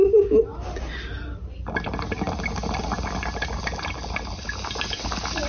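A few short, loud sounds right at the start, then water bubbling inside a glass bong as smoke is drawn through it, starting about one and a half seconds in and stopping just before the end. The bong holds too much water, by the smoker's own account.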